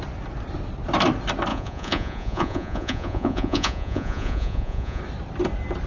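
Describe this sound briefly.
Plastic vent being pressed and fitted back into the side cover of an exercise machine's flywheel housing: irregular light plastic clicks and knocks, a few sharper ones among them.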